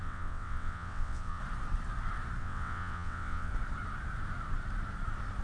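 Outdoor ambience: a steady, even hum in the upper-middle pitch range over a low rumble of wind or handling noise.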